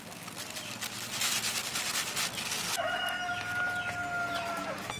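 Flour being shaken through a plastic sieve into a steel bowl, a dense rapid rustling loudest in the first half. About three seconds in, a rooster crows in the background, one long held note that trails off near the end.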